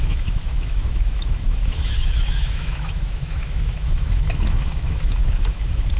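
Wind buffeting the microphone on a small boat at sea, a steady low rumble, with a brief higher hiss about one and a half seconds in.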